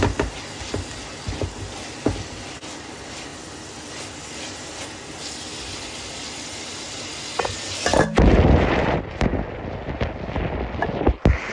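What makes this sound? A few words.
frying food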